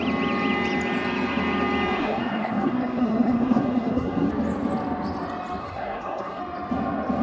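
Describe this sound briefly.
Basketball bouncing on a hardwood court as players dribble during live game play, with short sharp impacts and voices ringing through a large indoor arena.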